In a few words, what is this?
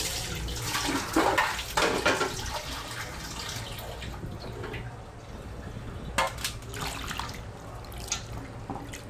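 water splashing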